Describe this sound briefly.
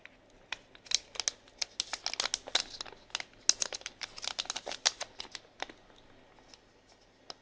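Clear plastic zip bag crinkling as it is handled.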